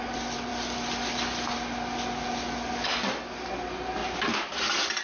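Metal wire rack and baking pan of a toaster oven being handled and slid, clattering, with sharp knocks about three and four and a half seconds in. A steady low hum runs underneath until the first knock.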